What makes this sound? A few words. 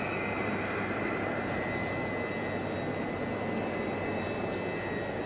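mobile phone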